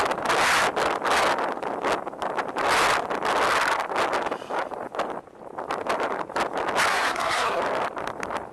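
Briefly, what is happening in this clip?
Wind buffeting the microphone in uneven gusts.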